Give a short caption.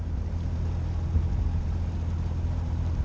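A motor cruiser's engine running steadily under way, a low even hum, with wind buffeting the microphone.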